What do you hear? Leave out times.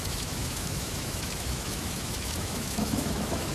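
Thunderstorm: steady rain with rolls of thunder.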